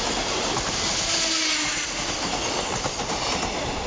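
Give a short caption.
Freight train of container wagons, hauled by an electric locomotive, passing close by: a loud, steady rumble and clatter of wheels on rails.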